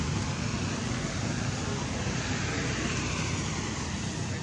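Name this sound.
vehicle engine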